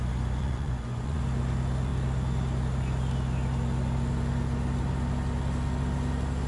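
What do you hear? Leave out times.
Fire engine's diesel engine running steadily at pumping speed.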